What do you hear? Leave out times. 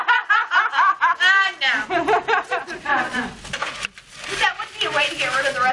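Several people talking over one another and laughing in a room, indistinct chatter with no clear words.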